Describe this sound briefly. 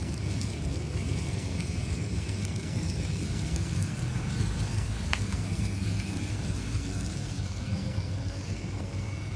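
N-scale model train running on tight-radius Tomix Super-mini track: the locomotive's small electric motor hums steadily while the wheels make a fine, rapid crackle of clicking and rattling over the rails and joints.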